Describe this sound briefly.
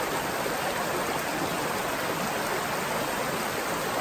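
A small mountain stream rushing steadily over rocks and little cascades.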